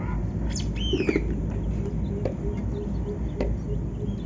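A bird calls about a second in, a quick pair of arching chirps, over a steady low background. A couple of light clicks follow later.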